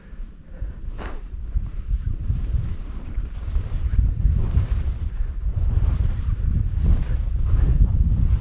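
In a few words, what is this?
wind and skis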